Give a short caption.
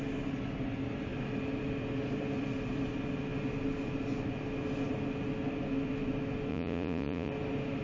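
New Holland tractor's engine running under load while it pushes a front snowplow.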